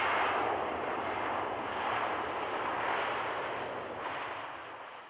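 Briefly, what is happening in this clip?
Airbus A320 jet engines roaring on the landing rollout, most likely in reverse thrust. The noise swells as the airliner rolls closer and passes.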